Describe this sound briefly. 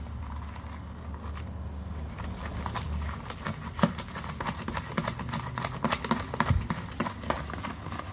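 Wooden craft stick stirring sticky slime in a plastic tub.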